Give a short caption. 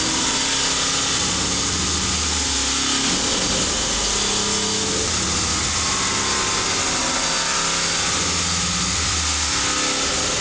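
Ibarmia 5-axis machining centre milling a 4140 steel part.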